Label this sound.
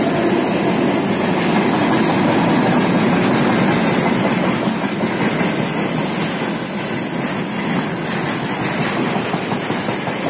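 freight train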